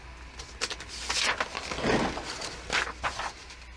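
A sheet of paper being handled and laid down onto deli paper on a worktable: a few brief rustles, with a sharp tap about three seconds in.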